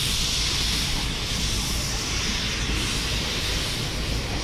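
Steam locomotive venting steam from its cylinder drain cocks and chimney while shunting: a loud, steady hiss that swells and eases a little.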